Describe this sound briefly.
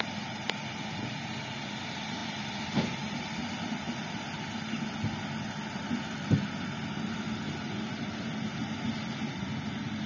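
WAG9 HC electric locomotive running light at low speed, giving a steady low hum, with a few faint knocks along the way.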